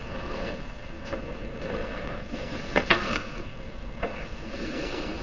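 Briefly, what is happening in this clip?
Sharp metallic clangs over a steady low hum.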